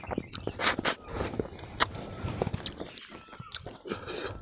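Close-up eating sounds of a person working through a cooked katla fish head with his fingers: irregular wet smacks, sucks and chewing on the fish meat and bones.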